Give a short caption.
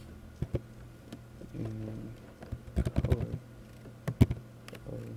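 Typing on a computer keyboard: irregular runs of keystroke clicks with short pauses between them, over a faint steady low hum.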